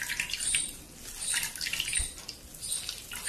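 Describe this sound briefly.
Liquid dripping and trickling into a steel bowl as a cloth-lined strainer of wet ground poppy-seed and almond paste is squeezed from below. It comes faintly, in repeated short spurts.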